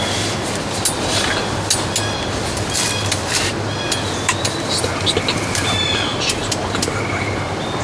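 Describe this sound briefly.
Songbirds singing.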